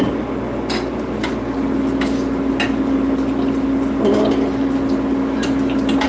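Metal wire skimmer clinking lightly against a saucepan and plate as fried food is lifted out of the oil: a scatter of separate small clicks and taps. A steady low hum sets in a little under one and a half seconds in.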